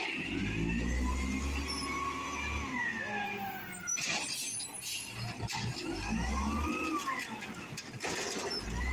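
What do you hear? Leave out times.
A 1999 Peterbilt 320 diesel garbage truck's engine revving up and down over and over, with several sharp hisses and clanks.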